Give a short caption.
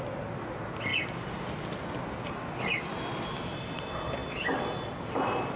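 A bird calling outdoors.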